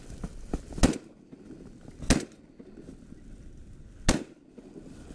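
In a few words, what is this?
shotgun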